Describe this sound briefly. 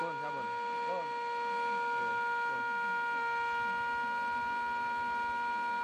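Level-crossing warning siren at the guard post.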